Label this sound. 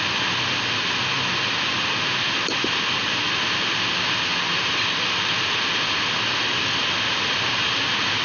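computer mouse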